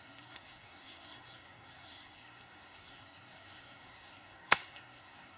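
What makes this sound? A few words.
clicks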